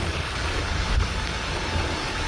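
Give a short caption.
Steady rain falling on a pond, a constant hiss.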